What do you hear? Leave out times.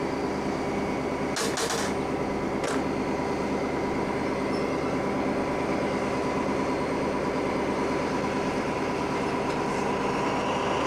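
SNCF BB 67400-class diesel locomotive pulling passenger coaches away at low speed, its engine running with a steady low hum.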